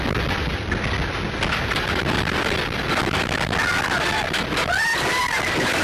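Steady rushing road and engine noise of a truck travelling at speed, picked up by its dashcam. About three and a half seconds in, a high wavering tone starts and rises and falls for the last couple of seconds.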